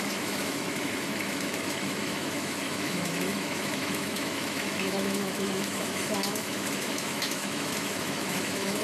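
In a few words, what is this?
wok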